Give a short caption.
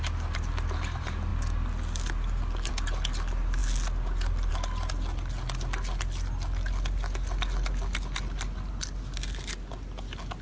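Golden snub-nosed monkey eating an orange: a run of wet biting and chewing clicks.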